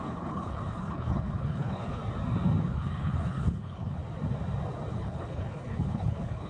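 Airbus A320neo's Pratt & Whitney PW1100G geared turbofans running at low taxi thrust as the jet rolls slowly toward the microphone, a steady jet noise with a faint high whine, mixed with gusty wind rumbling on the microphone.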